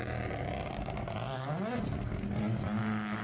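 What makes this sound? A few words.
rally car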